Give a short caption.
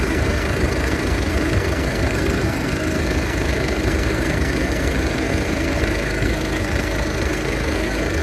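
Steady low rumble of idling engines, even throughout with no rise or sudden sounds.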